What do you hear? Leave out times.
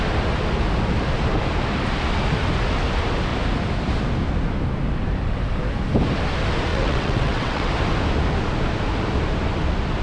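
Horseshoe Falls at Niagara heard from close below: the steady, deep rush of a huge volume of water plunging into the river, loud and unbroken.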